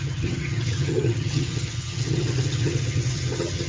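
Water running steadily from a bathroom tap into the sink while the face is rinsed with handfuls of water after a shave.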